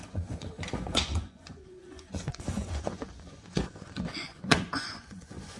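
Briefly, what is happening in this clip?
Handling noise from a Henry vacuum cleaner's metal wand and hose as the hose end is pushed into the vacuum's front socket: irregular clicks and knocks over a low rustle.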